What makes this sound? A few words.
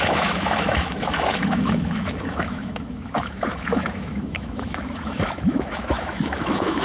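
water splashing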